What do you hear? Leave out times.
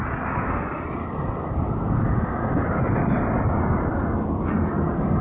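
Road traffic rumbling past with vehicle horns honking.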